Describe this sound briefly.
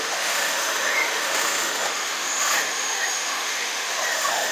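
Belt conveyor running, carrying excavated earth and stones out of a basement.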